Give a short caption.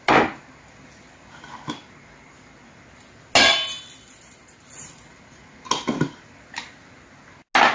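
Wooden spoon knocking and scraping against a stainless steel mixing bowl while rice and toppings are stirred together for bibimbap. The knocks and clinks come at irregular moments.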